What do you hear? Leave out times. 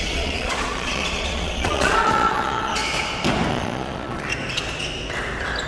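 Badminton rally: rackets striking the shuttlecock and players' feet on the court, with the crowd talking and shouting throughout.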